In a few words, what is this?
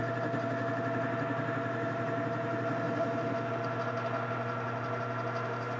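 lathe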